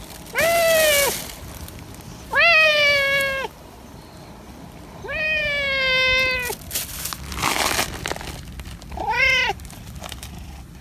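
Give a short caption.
Brown tabby cat meowing over and over.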